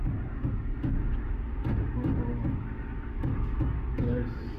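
Low indoor hum with a few soft knocks and clicks, the clearest about two seconds in.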